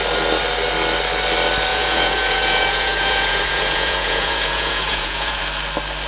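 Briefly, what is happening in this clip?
Small electric screwdriver running steadily with a whine, backing the downstop screws out of an RC touring-car chassis.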